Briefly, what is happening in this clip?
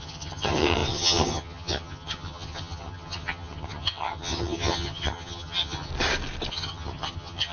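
Close-miked wet chewing and lip-smacking of sticky, gelatinous braised pig trotters.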